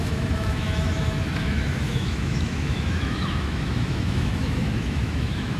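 Steady low outdoor rumble with a few faint, short bird chirps over it.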